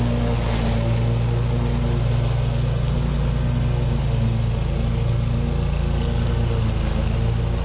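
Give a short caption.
Scag Tiger Cat II zero-turn mower's 22 hp Kawasaki V-twin engine running steadily under load, its high-lift blades mulching a thick layer of dry leaves with the Qwikchute closed.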